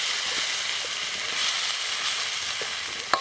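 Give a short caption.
Chicken leg pieces sizzling and frying in a carbon-steel wok, stirred with a metal ladle.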